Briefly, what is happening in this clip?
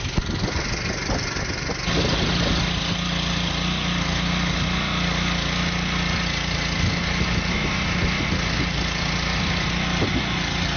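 Small 2.5 hp petrol engine of a pressure washer running steadily under load, with the hiss of the water jet from the lance.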